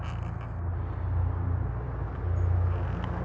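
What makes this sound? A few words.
engine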